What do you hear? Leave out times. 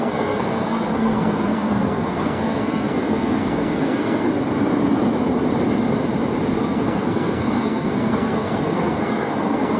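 Container freight train wagons rolling past on the rails, a loud steady run of wheel-on-rail noise.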